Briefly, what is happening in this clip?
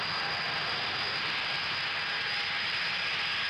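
Four Rolls-Royce Dart turboprop engines of a Vickers Viscount running with a high whine over propeller noise.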